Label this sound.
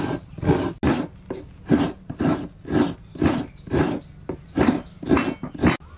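coconut grater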